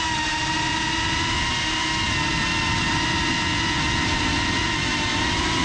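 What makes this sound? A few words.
drone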